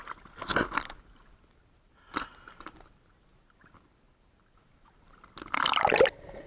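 Choppy sea water splashing and sloshing over a camera bobbing at the surface, in short bursts with quiet gaps between, then a louder splash about five and a half seconds in as it dips under. A faint steady hum follows.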